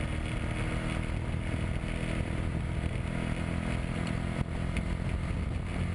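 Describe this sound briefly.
Bera R1's 200 cc single-cylinder motorcycle engine running while riding, heard from on the bike.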